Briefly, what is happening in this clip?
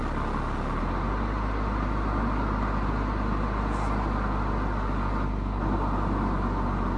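Mazda MX-5's four-cylinder engine and stock exhaust on the move, with road noise.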